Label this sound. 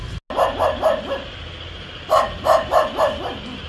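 dog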